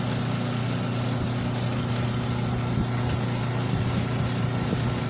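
Washing machine's electric motor running with a loud, steady mains hum.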